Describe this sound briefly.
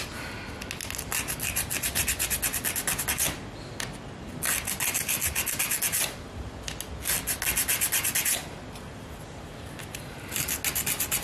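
A hand nail file rasping back and forth across artificial gel nails in quick strokes.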